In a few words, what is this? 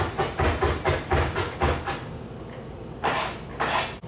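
knocking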